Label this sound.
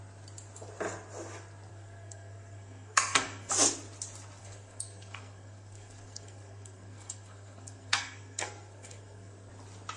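spoon and pan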